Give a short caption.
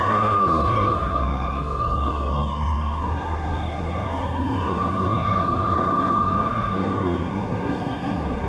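Several police sirens wailing at once, their rising and falling tones overlapping, over a low vehicle engine rumble.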